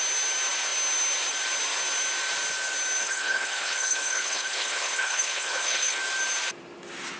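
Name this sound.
vacuum cleaner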